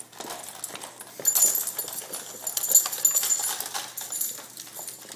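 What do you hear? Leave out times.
Crinkling and rattling of an animal-cracker package being shaken and handled, in irregular bouts with sharp crackly peaks.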